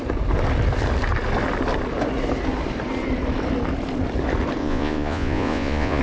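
E-mountain bike riding along a rough trail. Wind rumbles steadily over the microphone, with tyre noise and scattered clicks and rattles from the bike.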